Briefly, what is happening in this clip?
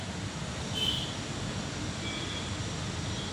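Distant jet airliner's engines, a steady low rumble with hiss, as the aircraft moves along the runway.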